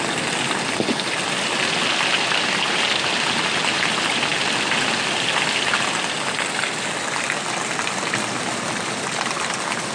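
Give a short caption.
Steady rain falling, a continuous hiss with scattered sharp ticks of drops striking nearby.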